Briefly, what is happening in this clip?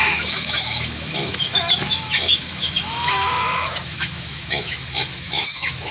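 Farm animals calling.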